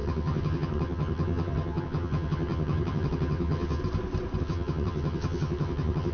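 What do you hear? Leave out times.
Honda Navi scooter's small single-cylinder four-stroke engine running at a steady speed, heard from on the scooter as it rides.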